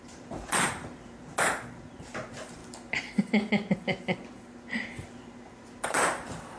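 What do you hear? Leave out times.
Ping pong balls bouncing on a hardwood floor, several runs of quick bounces that speed up and die away, with louder single knocks in between.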